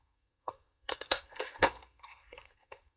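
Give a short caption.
Handheld hole punch punching through cardstock.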